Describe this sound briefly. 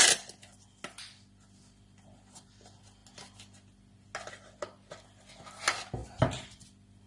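Handling noise from a soft-soled Tikki children's shoe being flexed and its insole pulled out: scattered rustles, scrapes and light clicks.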